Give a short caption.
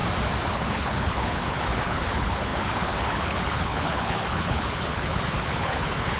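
Flash-flood water of a debris flow rushing down a creek channel: a steady rushing of churning water.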